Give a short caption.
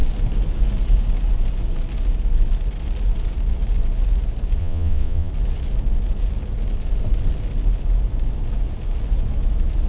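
Steady low rumble of a car cabin while driving on a wet highway: engine and tyre noise on rain-soaked pavement.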